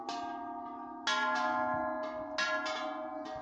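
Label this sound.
temple bell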